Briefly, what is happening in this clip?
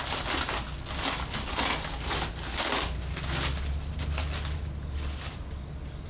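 Plastic bags rustling and crinkling.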